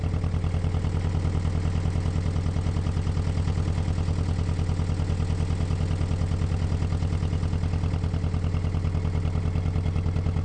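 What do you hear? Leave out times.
Motor launch's engine running steadily, a constant low drone with rapid, even firing pulses that does not change in speed.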